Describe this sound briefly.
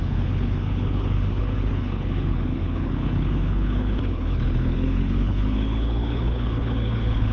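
Adventure motorcycle riding at speed: engine running under steady wind noise.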